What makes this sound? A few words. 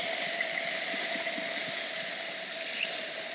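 liquid nitrogen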